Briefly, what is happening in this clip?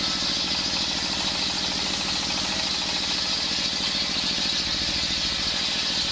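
Belt-driven table circular saw running steadily while ripping long coconut-wood boards into rafters. Two long cuts, each a harsher hiss of blade through wood.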